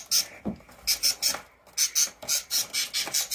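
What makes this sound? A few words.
budgie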